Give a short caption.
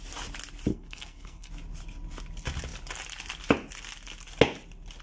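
Clear plastic bag crinkling and rustling as it is pulled off a boxed bearing, with a few sharp knocks of the cardboard box against the table.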